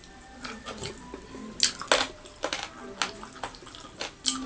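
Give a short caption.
Eating by hand: fingers working soft, wet food on a plate, with chewing and lip smacks. Many faint wet clicks come at an uneven pace, a few a little louder.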